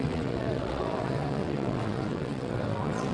Mitte, Kassel, Deutschland - Kassel, museum Fridericanium, art audience
Inside the museum Fridericianium on the first floor during the documenta 13. The sound of the art audience in the crowded hall.
soundmap d - social ambiences, art places and topographic field recordings
Kassel, Germany, September 2012